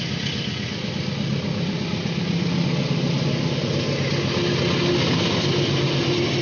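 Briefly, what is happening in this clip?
Diesel-electric locomotive hauling a passenger train away from the station.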